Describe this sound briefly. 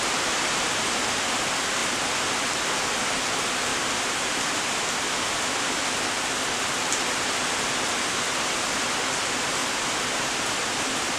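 Steady light rain falling, an even hiss of many raindrops.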